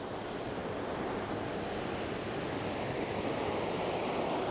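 Smith River water rushing past the rocks, a steady wash of noise that swells slightly over the first second or two.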